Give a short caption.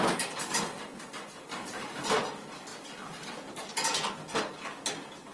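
Wire cat cage knocking and rattling as kittens climb the bars and scuffle on the shelf.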